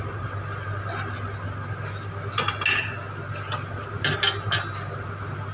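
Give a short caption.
Metal tongs clinking against a frying pan as stuffed chillies are set into the sauce.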